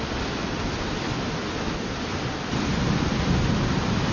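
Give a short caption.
Sea surf washing and breaking against the rocks, a loud steady rush of water with wind on the microphone.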